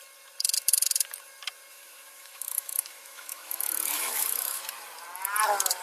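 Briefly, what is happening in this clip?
Hand chisel cutting and paring the wood of a carved sofa armrest: scattered light clicks and ticks.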